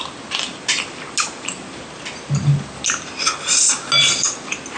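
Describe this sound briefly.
Close-miked eating: a person chewing and biting crunchy food, a long irregular run of crisp crunches and clicks.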